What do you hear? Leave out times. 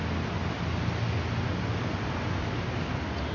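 Steady low rumble and hiss of wind on the microphone mixed with road traffic from the elevated road beside the station, with no distinct events.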